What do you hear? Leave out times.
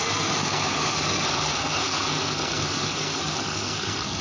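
SRT GEK-class General Electric diesel-electric locomotive pulling a passenger train past.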